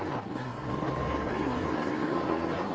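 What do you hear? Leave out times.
Vehicle engine accelerating through its gears.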